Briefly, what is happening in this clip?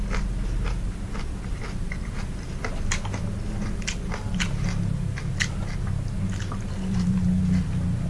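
A person chewing and crunching raw vegetables close to the microphone, a small round green eggplant and cucumber among them, with crisp bites throughout.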